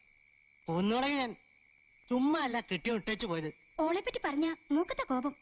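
Crickets chirring steadily as a high, unbroken background tone, with bursts of dialogue over it about a second in, around three seconds in, and in the second half.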